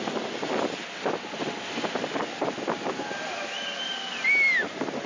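Wind buffeting the microphone in irregular gusts over the wash of churned sea water. About four seconds in comes a short, high whistle-like tone that rises and then falls.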